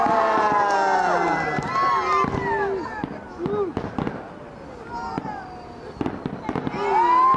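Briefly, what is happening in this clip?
Aerial fireworks going off in a run of bangs and crackles, with many people's voices rising and falling throughout.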